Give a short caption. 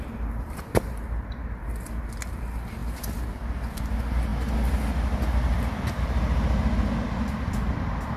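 Outdoor ambience.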